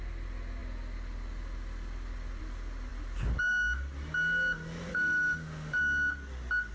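Work machine's engine running with a steady low rumble; about three and a half seconds in, just after a knock, its reversing alarm sounds five high beeps, spaced a little under a second apart.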